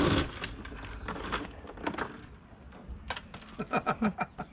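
Crushed ice crunching and plastic bags rustling as a mahi mahi is pulled out of an iced fish box, loudest at the very start, followed by scattered knocks and clicks and a quick run of short sharp sounds near the end.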